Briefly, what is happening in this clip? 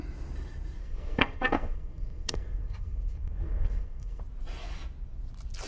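Double-sided tape being pulled off its roll.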